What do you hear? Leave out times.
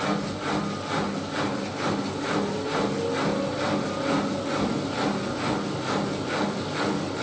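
Siemens Siwamat IQ 716 front-loading washing machine in its wash cycle: the drum turns and the wet laundry and water swish in a steady, even rhythm.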